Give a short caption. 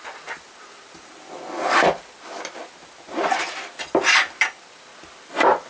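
Kitchen knife chopping potato into cubes on a plastic cutting board.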